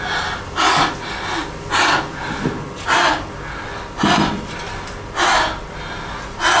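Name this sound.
gasping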